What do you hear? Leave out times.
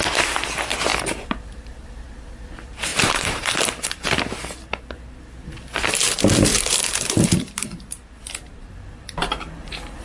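Packaging and bags rustling and crinkling as shop items are taken out and handled, in bursts with short pauses. There are a few sharp knocks as things are set down on a wooden table.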